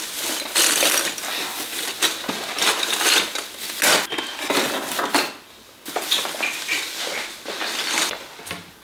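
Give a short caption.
A clear plastic bag full of Christmas baubles being handled and pulled out of a tote bag: the plastic crinkles and the baubles clink against each other in irregular bursts.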